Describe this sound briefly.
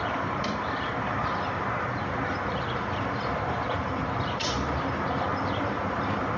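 Steady outdoor ambience of distant traffic and city hum across the water.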